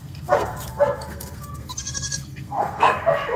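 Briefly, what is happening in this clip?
Goat bleating again and again in short runs of calls, mixed with a small dog barking, over a steady low hum.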